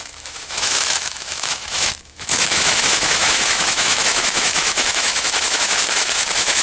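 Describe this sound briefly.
A full bag of charcoal being handled, the lumps shifting and rubbing together inside the bag in a dense crackle of small clicks and rustles.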